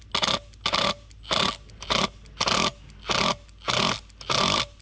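Milwaukee M18 Fuel cordless impact driver fired in short bursts, about two a second, driving a self-tapping screw into a new mower deck spindle housing to cut the threads in its bolt hole.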